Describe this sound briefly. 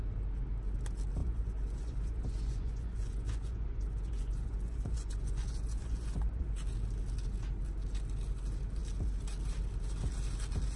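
A plastic packaging pouch being unwrapped by hand, its tape picked and peeled off, giving an irregular run of scrapes and crinkling crackles over a steady low rumble in the car's cabin.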